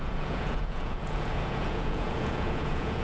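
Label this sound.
tractor engine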